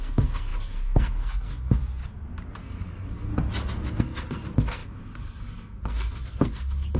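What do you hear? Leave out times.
Small brush dabbing and stroking fibreglass resin onto a plastic kayak hull.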